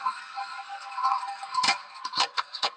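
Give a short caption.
Small tabletop roulette wheel spun by hand, its ball running around the bowl with a steady rattling whir that slowly fades.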